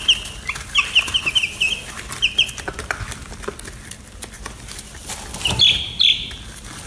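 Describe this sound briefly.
A brood of 11-day-old chicks peeping continuously, many short falling peeps overlapping, while they scratch and peck through wood shavings.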